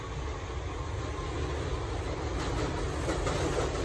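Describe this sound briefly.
Elevated subway train on the overhead tracks.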